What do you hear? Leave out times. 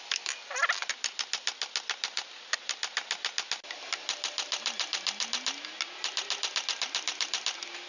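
Hand hammer striking red-hot leaf-spring steel on a steel block anvil.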